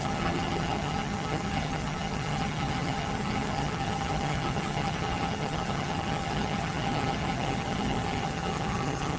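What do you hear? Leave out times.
Diesel engine idling steadily at an even level, with faint tones rising and falling now and then as other diesel machinery works.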